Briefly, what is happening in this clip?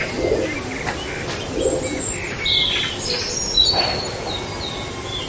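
Many birds calling: high chirps and short phrases from small birds.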